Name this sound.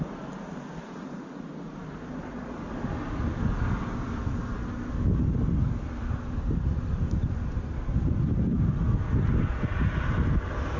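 wind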